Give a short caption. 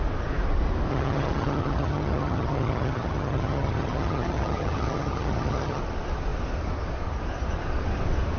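A loud, steady rumbling noise-soundscape played over the many loudspeakers of a multi-speaker sound installation, machine- or vehicle-like.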